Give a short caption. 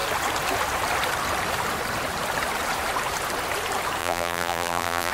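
A gentle stream of running water flowing steadily, an even babble and trickle that never pauses or changes.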